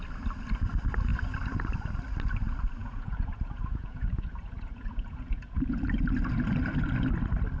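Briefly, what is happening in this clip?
Scuba divers' regulators underwater.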